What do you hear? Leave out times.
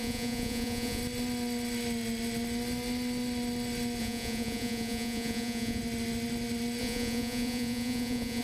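Spidex multirotor drone's electric motors and propellers humming at a steady pitch, heard through the GoPro carried on it. The tone wavers slightly up and down as the motors adjust.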